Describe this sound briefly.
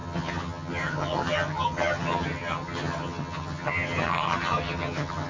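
Indistinct voices calling out over a steady low rumble of a boat under way on open water.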